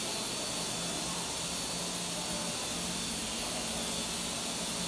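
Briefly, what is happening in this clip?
Steady hissing noise of running process machinery in a solvent extraction plant.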